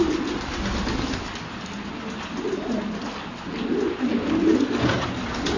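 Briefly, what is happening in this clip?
Domestic pigeons cooing, a near-continuous string of low, rolling coos, with a few brief rustling or scuffling noises in between.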